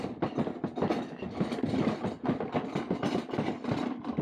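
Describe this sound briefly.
Small top-load washing machine running with bricks loaded in its drum, the load knocking and rattling rapidly against the tub.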